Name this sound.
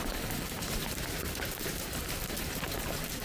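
taps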